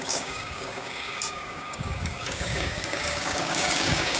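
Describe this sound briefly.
Traxxas rally RC car driving over snow.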